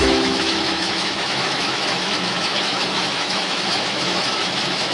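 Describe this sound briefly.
Flexible screw conveyor running steadily: its electric drive motor and turning auger make a low hum under a loud, even hiss of granular material pouring from the discharge head.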